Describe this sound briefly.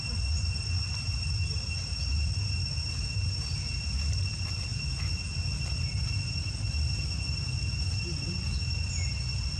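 Outdoor insects, such as cicadas or crickets, drone in one steady, high, even tone over a steady low rumble.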